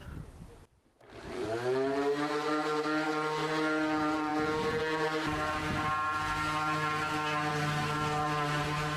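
Electric random orbital sander switched on about one and a half seconds in, its whine rising quickly as it spins up and then running at a steady speed while fine-sanding a wooden tabletop.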